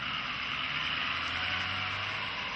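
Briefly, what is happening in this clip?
Emergency vehicle sirens.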